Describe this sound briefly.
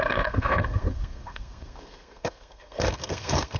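Scraping and rustling of a camera being handled and pushed into a rock grotto, in two spells with a single sharp click between them.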